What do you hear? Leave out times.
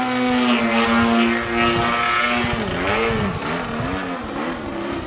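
Gasoline model-aircraft engine, the O.S. 33 cc two-stroke of an aerobatic RC plane, running in flight.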